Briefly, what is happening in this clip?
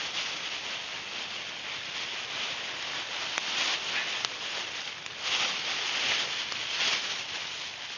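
Emergency survival blanket of thin foil-coated plastic crinkling and rustling as it is unfolded and wrapped around the body, a dense crackling rustle that swells and eases as it is handled.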